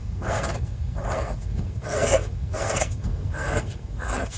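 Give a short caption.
Black marker drawing stripes on paper.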